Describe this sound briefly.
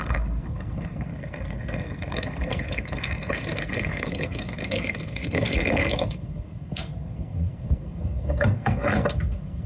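Hot water poured from a kettle into a ceramic teacup holding a green tea bag.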